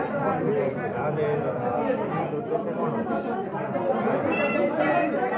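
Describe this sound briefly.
Several people talking over one another: general chatter.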